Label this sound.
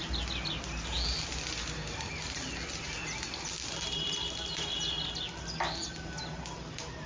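frying pan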